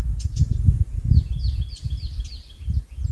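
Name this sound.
crow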